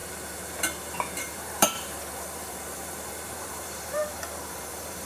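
Metal utensil clinking and knocking against a cooking pot and a plastic cutting board as chopped food is scraped into the pot, with one sharp knock about one and a half seconds in. A steady hiss from the steaming pot runs underneath.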